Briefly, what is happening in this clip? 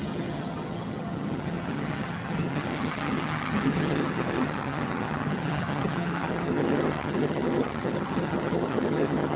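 Victorian Railways R-class steam locomotive R707 working under steam, its exhaust giving a continuous, uneven chuffing.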